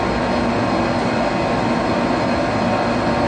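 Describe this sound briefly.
Metal lathe running steadily while a part is turned: an even motor-and-gearbox drone with a steady whine.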